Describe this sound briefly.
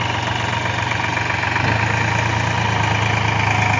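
New Holland 4710 tractor's three-cylinder diesel engine running steadily under load as it pulls a tined cultivator through the soil, with a low even drone and diesel clatter.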